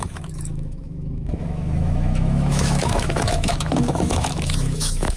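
Car engine running low as a tyre rolls slowly over objects on asphalt, with sharp cracks and crunches as they are crushed. One of them is an aluminium soda can flattened under the tyre.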